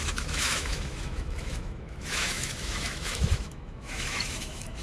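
Bitter gourd vine leaves rustling and camera handling noise as the phone is pushed through the foliage, in irregular swells, with a soft thump about three and a half seconds in.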